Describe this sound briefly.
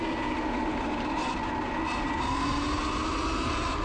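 Sur Ron X electric dirt bike riding at speed: the electric drive whines, its pitch rising and falling gently with speed, over a steady low rumble.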